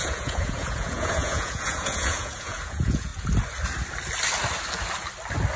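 Wind buffeting the phone's microphone in irregular low gusts, with the strongest a little past the middle, over a steady outdoor hiss.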